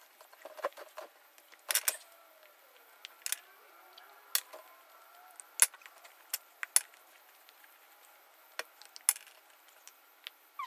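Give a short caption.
Scattered sharp clicks and cracks, a few much louder than the rest, of solid hard chocolate being bitten and chewed.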